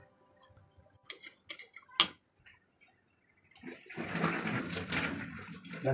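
Boiled potatoes and soft cooked brinjal handled on a plate: a few light clicks and one sharper tap, then about two seconds of wet, squishy rustling.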